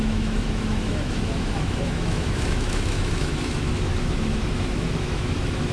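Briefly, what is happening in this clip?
Steady engine and road noise heard from inside a moving vehicle in city traffic, with a low steady hum.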